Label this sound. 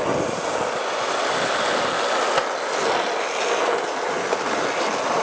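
skateboard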